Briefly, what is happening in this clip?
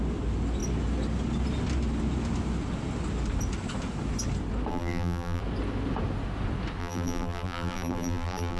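Safari tour truck driving on a bumpy track: a steady low engine and road rumble.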